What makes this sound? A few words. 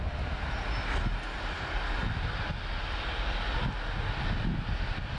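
diesel locomotive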